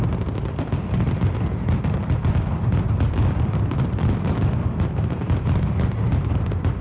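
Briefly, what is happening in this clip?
Mascletà.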